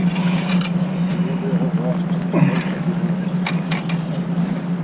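A steady low hum with faint, indistinct voices over it, and a few sharp clicks, the clearest two about three and a half seconds in.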